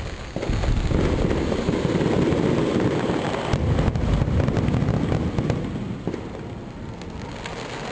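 Aerial firework shells bursting, two sharp bangs at the start and about half a second in, then many bursts merging into a continuous loud rumble with crackle that eases off over the last couple of seconds.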